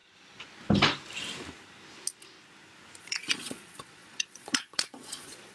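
Handling of art tools and paper on a tabletop: a dull thud about a second in, then scattered small clicks and taps.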